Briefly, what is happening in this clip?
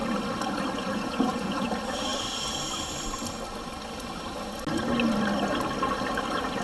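Scuba diver breathing underwater through a regulator.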